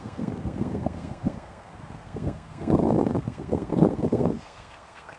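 Wind buffeting the microphone with a low rumble and rustle, rising to a louder gust for a second or two in the middle.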